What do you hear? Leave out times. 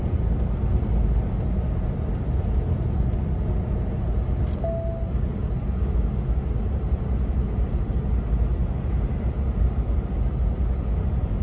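Semi truck's diesel engine droning steadily in the cab with tyre and road noise, the truck held back in low gear on its engine brake down a steep grade rather than on its service brakes.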